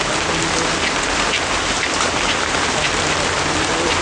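Steady rain: an even hiss with scattered taps of drops.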